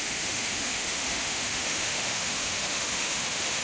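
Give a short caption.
Steady, even rush of a forest waterfall and its rocky stream, falling water heard up close.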